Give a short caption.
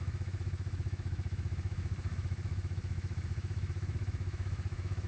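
ATV (quad bike) engine idling steadily, a constant low throb.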